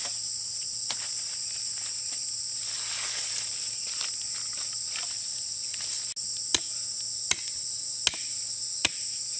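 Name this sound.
machete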